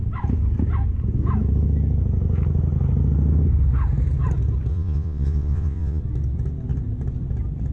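A loud, low engine rumble, as of a vehicle idling close by, easing off somewhat in the second half. Over it, a small dog yips several times in short falling calls, in pairs and threes.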